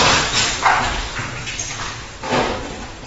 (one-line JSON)
{"title": "Saint-Martin-le-Vinoux, France - Lachal mine", "date": "2017-03-28 11:00:00", "description": "We are exploring a very inclined tunnel. It's hard to find a way inside the underground mine.", "latitude": "45.23", "longitude": "5.73", "altitude": "738", "timezone": "Europe/Paris"}